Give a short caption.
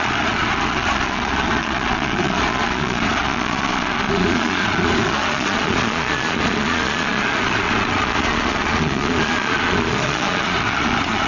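Small engine of a mini tractor running steadily as it drives through mud, its note rising and falling a little.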